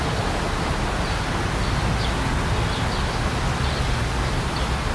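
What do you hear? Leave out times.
Steady wind outdoors: a low rumble of wind on the microphone under an even rush of air through leafy trees, with faint short high chirps now and then.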